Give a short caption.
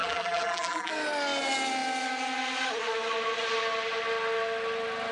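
Red Bull Formula One car engine running at high revs.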